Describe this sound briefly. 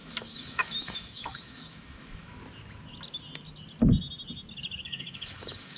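Open canoe drifting on still water, near-quiet apart from faint birdsong and a couple of soft splashes.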